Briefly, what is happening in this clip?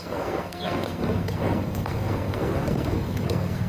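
Fire-juggling torches being passed and caught, their handles knocking into hands in a loose rhythm of faint sharp clicks.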